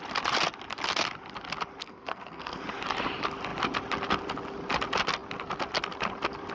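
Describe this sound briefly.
Lime rental electric scooter rattling and clattering while riding, a dense irregular run of clicks and knocks. A faint steady tone runs underneath.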